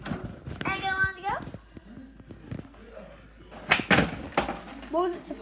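A loud sharp knock about four seconds in, among small handling clicks, with a child's short wordless vocal sounds about half a second in and again near the end.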